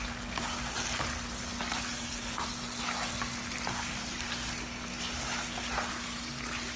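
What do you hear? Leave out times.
Prawns and green mango frying in oily spice paste in a nonstick frying pan, sizzling steadily, while a wooden spatula stirs them with scattered scrapes and clicks against the pan. A steady low hum runs underneath.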